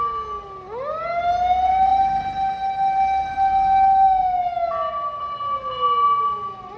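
Japanese aerial ladder fire engine's siren wailing. It rises sharply, holds a long steady note, then slides slowly down and climbs again near the end. A second, steady higher tone sounds alongside while the wail falls.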